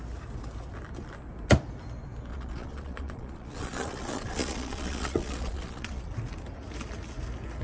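Copper-roofed wooden beehive outer cover being worked loose and lifted off by hand: one sharp click about two seconds in, then a few softer knocks over a steady low rumble.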